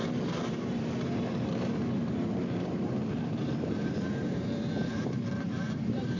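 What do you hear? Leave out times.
Many motorcycle and scooter engines running and revving together as a big pack of bikes moves off slowly, their pitches rising and falling over one another.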